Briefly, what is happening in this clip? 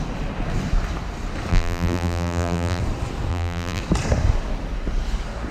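Pickup ice hockey play heard from on the ice: a steady scrape of skate blades with low wind rumble on the microphone.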